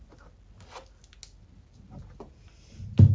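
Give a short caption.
Clear rigid plastic food containers handled in the hands, giving small crinkling clicks.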